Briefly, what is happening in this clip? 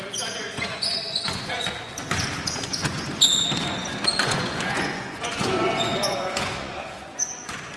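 Pickup-style basketball game on a hardwood gym floor: sneakers squeaking in many short high chirps, the ball bouncing, and players' indistinct shouts.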